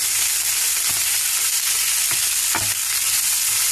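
Chopped boiled chicken sizzling steadily as it fries in a little oil, starting to brown. It is being stirred, with a few sharp knocks of the utensil against the pan.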